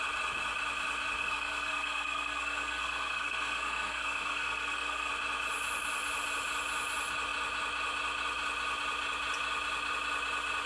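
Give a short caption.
Servonaut SMX sound module in the RC truck playing a simulated Duramax diesel engine idling steadily through the model's speaker.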